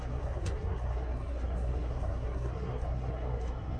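Fishing boat's engine idling, a steady low hum.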